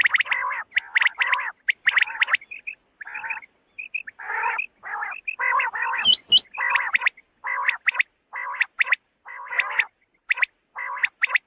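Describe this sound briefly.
Quail calling, a recording played as a hunting lure: quick series of short, chirpy notes in bursts.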